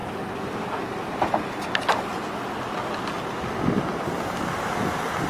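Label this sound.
car traffic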